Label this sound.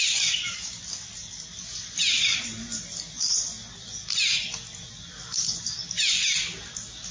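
monkey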